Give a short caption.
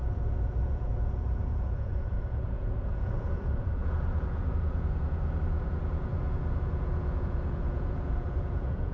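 Semi truck running at highway speed: a steady low engine and road rumble.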